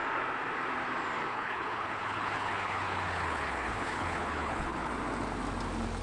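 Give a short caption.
BMW E46 M3's S54 straight-six breathing through an Eventuri carbon-fibre intake, heard from inside the cabin.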